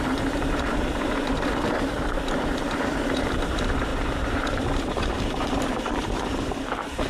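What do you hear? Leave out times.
Mountain bike rolling down a loose dirt and gravel trail: a steady rumble of tyres and a constant rattle of the bike over the rough surface, mixed with wind on the camera's microphone.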